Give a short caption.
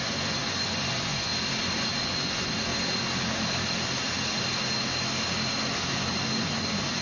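Rolls-Royce Tyne turboprop engines of a Vickers Vanguard airliner running steadily in a ground run, a constant high whine over a low drone.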